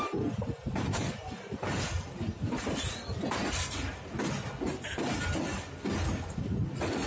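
Passenger train running at speed, heard from an open coach doorway: wheels clattering irregularly over rail joints over a continuous rushing track noise.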